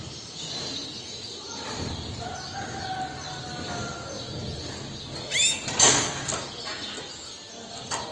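Canary giving short chirps, the loudest a quick run of rising notes about five and a half seconds in, with wing flutters and a few sharp clicks from hops in its wire cage.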